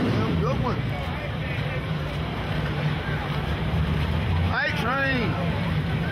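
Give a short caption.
A drag-race car's engine idling with a steady low rumble.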